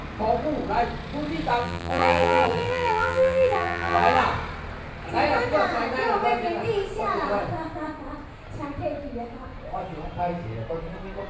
Yuren Rd., Beitou Dist. - Community party
Community party, Intersection, Traffic Noise, Sony PCM D50 + Soundman OKM II
Beitou District, Taipei City, Taiwan, 30 September